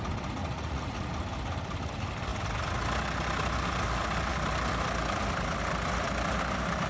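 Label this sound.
tractor engine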